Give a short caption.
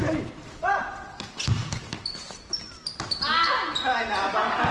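A basketball bouncing and being dribbled on a hard court in a run of sharp thuds, with players shouting to each other over it for most of the stretch.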